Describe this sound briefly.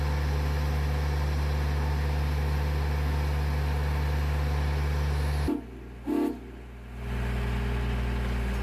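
Illinois Central six-chime steam whistle blown in a series of long, deep chord blasts separated by short breaks.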